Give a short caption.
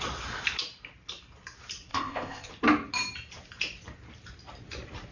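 Two people eating a chicken stir-fry at close range: chopsticks and spoons clicking against bowls and a pan, with chewing and lip-smacking mouth sounds.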